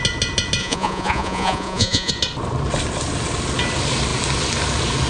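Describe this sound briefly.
Onions, garlic and tomato paste sizzling in oil in a Dutch oven as a wooden spoon stirs.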